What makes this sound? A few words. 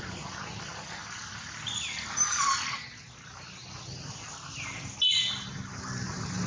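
baby monkey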